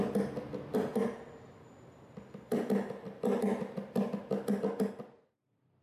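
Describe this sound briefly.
Hands tapping and slapping the body of an acoustic guitar like a drum.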